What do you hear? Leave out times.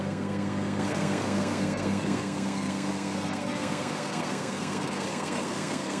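Carrot harvester's engine and lifting machinery running steadily, with a few knocks, growing slowly louder.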